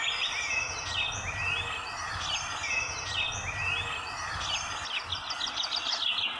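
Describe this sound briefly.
Birds chirping and twittering in quick repeated calls, high-pitched, over a steady background hiss and faint low rumble.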